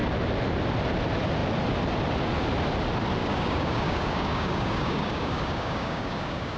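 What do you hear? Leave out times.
Steady rush of airflow over the microphone of a glider in flight.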